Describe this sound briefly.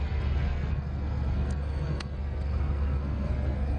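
A 4x4 driven along a bumpy sand track, heard from inside the cabin: a steady, loud low rumble of engine and tyres with an occasional knock.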